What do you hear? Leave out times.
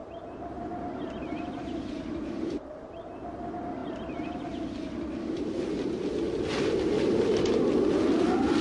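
Drama soundtrack bed: a faint wavering held tone over a low noisy rumble that grows steadily louder.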